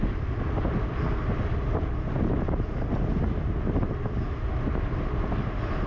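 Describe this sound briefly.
Steady wind rushing and buffeting on the microphone of a bike-mounted camera while riding fast on a paved road, with a heavy low rumble.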